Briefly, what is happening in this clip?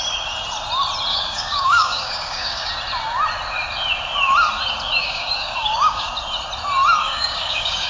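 Mixed chorus of birds singing and calling.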